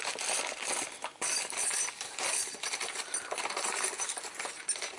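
Small clips clinking and rattling inside a plastic zip bag, with the bag and its packaging crinkling as they are handled and opened; irregular clicks throughout.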